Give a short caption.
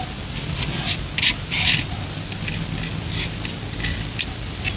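Plastic building-brick pieces handled over a plastic plate: small clicks and scrapes as a toy jeep is picked up and bricks are pulled apart.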